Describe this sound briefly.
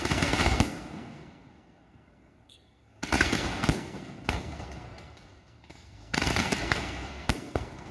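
Fireworks display firing in volleys.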